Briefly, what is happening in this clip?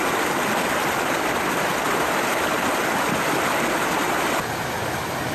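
Soda Creek, a small forest creek, babbling steadily over rocks.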